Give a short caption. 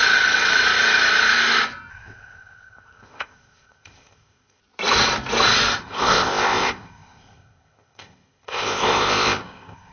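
DeWalt cordless power tool running in four runs.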